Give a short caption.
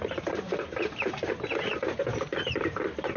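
A flock of broiler chickens clucking and chirping without pause, over a dense patter of quick clicks as they peck at feed and water.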